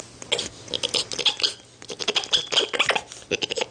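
Spider monkey close to the microphone, making rapid clusters of short squeaky chirps and clicks.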